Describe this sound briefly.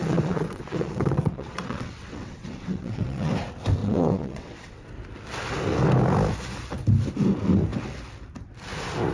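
A soaked yellow sponge squeezed and kneaded by gloved hands in a sink of thick cleaner suds.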